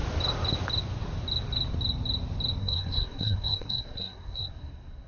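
A cricket chirping steadily in the evening, about four high chirps a second, over a faint low rumble. The sound fades out near the end.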